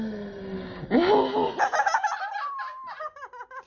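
A young woman's long, drawn-out 'ohhh' of delight, falling slowly in pitch, breaks about a second in into a high rising squeal, then excited laughter.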